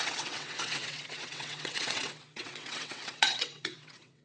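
Crumpled kraft wrapping paper rustling and crinkling as a stack of glass cups is lifted out of it, then a single sharp clink of the glass cups about three and a half seconds in.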